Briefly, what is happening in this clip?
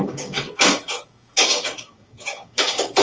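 Kitchen utensils and dishes clattering as they are moved about on a counter.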